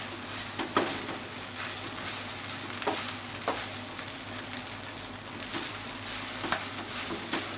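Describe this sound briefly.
Chicken rice sizzling in a frying pan as it is stir-fried, with a spatula scraping and tapping against the pan in frequent short strokes over a steady sizzle.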